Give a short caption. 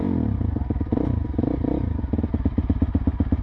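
Dirt bike engine revving up and down over and over, blipped in low gear as the bike climbs over rocks and up a steep dirt trail. The bike knocks and clatters over the stones.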